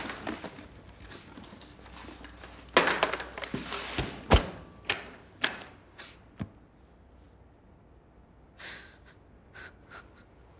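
Sharp knocks and clicks of small objects in a small room. A rustle comes about two and a half seconds in, then half a dozen hard knocks over the next few seconds, and a few soft short sounds near the end.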